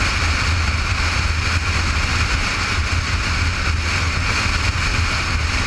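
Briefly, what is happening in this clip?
Motorcycle cruising at steady highway speed: a constant drone of engine and road noise with wind rushing past the camera, unchanging throughout.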